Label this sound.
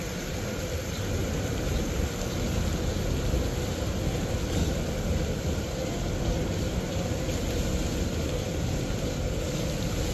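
fountain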